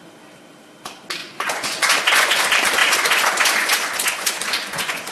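A congregation applauding at the end of a farewell speech. It starts about a second in, swells quickly and then slowly tapers off.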